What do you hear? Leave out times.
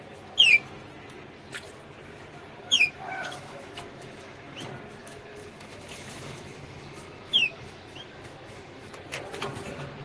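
A canary bathing in a shallow dish of water, splashing and flapping its wet wings in several longer rushes.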